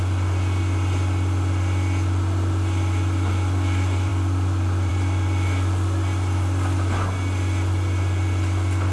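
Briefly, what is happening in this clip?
Caterpillar tracked excavator's diesel engine running steadily and loud while it demolishes a house, with three sharp cracks of the structure breaking spread through.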